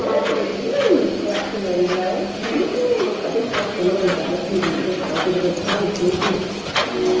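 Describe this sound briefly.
Pigeons cooing in repeated rising-and-falling calls, over the hoofbeats of a horse loping in arena dirt.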